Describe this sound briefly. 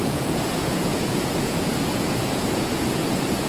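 Mountain stream cascading as white water through a narrow limestone gorge: a steady, unbroken rush of water.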